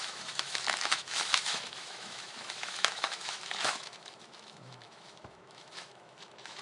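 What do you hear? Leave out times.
Plastic parcel wrapping and bubble wrap crinkling and rustling as it is handled and pulled open.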